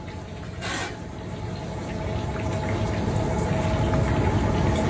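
Running water, like a kitchen tap, over a faint steady hum, slowly growing louder, with a single light clink about a second in.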